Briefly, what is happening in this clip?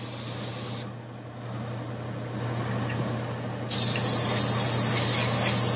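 Airbrush spraying paint in bursts, a soft hiss as the trigger is pressed and released.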